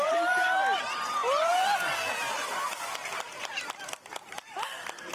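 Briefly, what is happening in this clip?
Loud laughter and shrieking with long rising-and-falling cries as a woman falls off a paddleboard into the sea.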